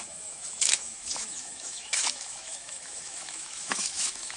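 Steady high-pitched insect drone with several short rustling noises, the loudest about a second in and a little after two seconds.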